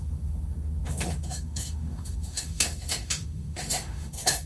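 Irregular light clicks and clacks of plastic toiletry bottles and containers being handled and set down on a wire closet shelf, over a low steady hum.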